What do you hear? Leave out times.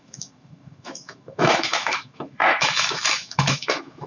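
Foil-wrapped hockey card pack torn open and its wrapper crinkled, after a cardboard card box is slit open, heard as a string of short, sharp crackles and taps.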